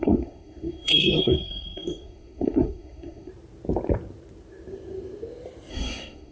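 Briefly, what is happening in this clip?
Close-miked eating sounds.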